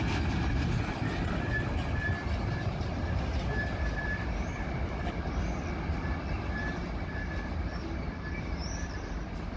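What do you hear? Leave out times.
Freight train of tank wagons rolling past: steady rumble of steel wheels on rail.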